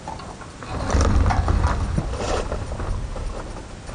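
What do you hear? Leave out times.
Someone moving about and handling old wooden boards: scattered clicks, knocks and rustling.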